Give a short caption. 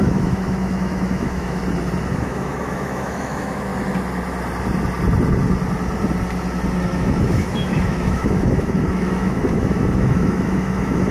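Hyundai 210 crawler excavator's diesel engine running steadily as it works its boom and bucket, the level swelling and dipping a little with the load.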